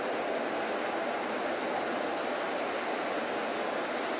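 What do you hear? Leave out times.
Steady rushing hiss of flood coolant spraying over a titanium part inside a Makino five-axis horizontal machining centre while it mills.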